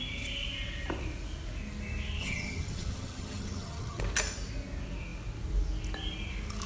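A small blade scraping the skin off a cucumber in short strokes, with a sharp click about three and a half seconds in.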